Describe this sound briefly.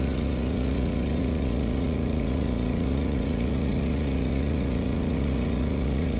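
Craftsman gas pressure washer's small engine running steadily while driving the pump, with the hiss of the high-pressure spray hitting wet concrete.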